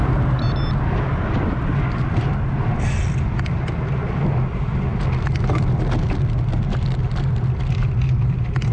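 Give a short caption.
Steady wind rush on the handlebar-mounted GoPro's microphone and low road rumble from a 3T Strada road bike rolling on pavement, with frequent small clicks and rattles.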